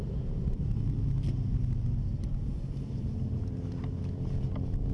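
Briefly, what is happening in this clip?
Motorcycle engines running, their pitch falling and rising as bikes pass, over a steady low rumble, with a few sharp clicks.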